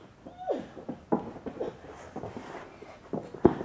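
Soft, scattered taps and thuds of hands and feet on a carpeted gymnastics floor as children walk on their hands, with a sharper thud near the end as one comes down out of the handstand.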